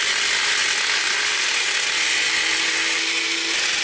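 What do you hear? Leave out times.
Angle grinder running steadily, its disc cutting through the bottom of a ribbed glass grave-candle jar: a steady motor whine under a loud, hissing grind.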